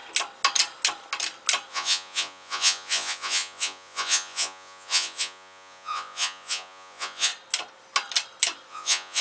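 Hand-pumped bottle jack on a shop hydraulic press, its handle clicking rapidly at about four clicks a second, with a brief pause about five seconds in. The press is driving a wheel bearing race down into a rear brake rotor.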